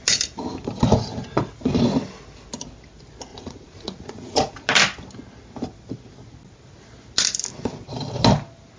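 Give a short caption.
Brass plates, pillars and wheels of an antique Ansonia clock movement clinking and clacking as the movement is taken apart by hand: an irregular string of small metallic clicks and knocks, a few much louder than the rest.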